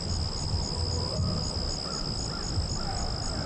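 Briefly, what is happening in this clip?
Steady chorus of crickets or similar insects: a high continuous trill with a fast, even pulsing above it. A few faint, short calls sound in the distance now and then.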